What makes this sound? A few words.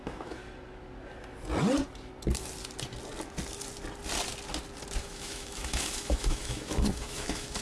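plastic wrap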